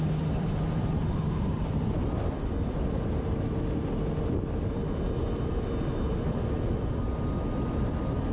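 The supercharged four-cylinder engine of a 2022 Kawasaki Ultra 310 LX jet ski running steadily at a cruise of about 60 km/h, under a steady rush of water and wind noise. The low engine tone fades about one and a half seconds in and comes back near the end.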